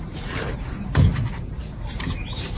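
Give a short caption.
Small birds chirping in repeated runs of short high notes, with a few sharp clicks and knocks from tools being handled on the workbench.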